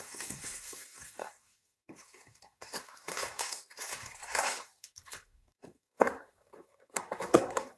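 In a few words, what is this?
card packaging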